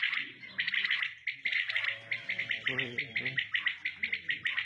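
Common quail calling: rapid runs of sharp, high chirps repeated in bursts, with a lower pitched call under them in the middle.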